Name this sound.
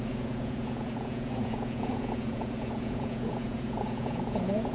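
outboard motor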